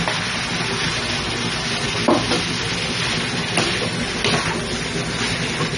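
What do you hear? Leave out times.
Pork pieces and boiled liver and intestine sizzling in a metal wok while a spatula stirs them, with scattered clicks and scrapes of the spatula against the pan.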